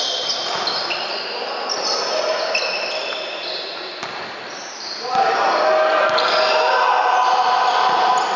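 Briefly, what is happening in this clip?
Basketball game sounds on an indoor court: the ball bouncing, high sneaker squeaks and players' voices calling out, echoing around a large gym hall.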